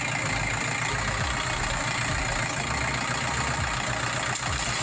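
Farm tractor's engine running steadily.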